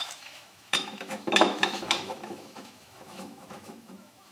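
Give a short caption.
Steel plates and tube clanking and scraping as they are handled and set on a wooden workbench.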